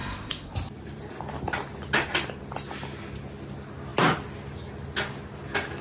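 A silicone spatula working a mixture in a glass mixing bowl: a few soft clicks and scrapes against the glass, and one sharp knock a little past halfway, the loudest sound.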